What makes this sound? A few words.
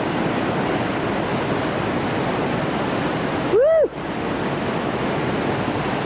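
waterfall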